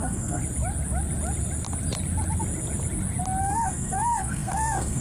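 Baby monkey calling: four short, arching cries in the second half, over a steady run of quick rising chirps, about three a second.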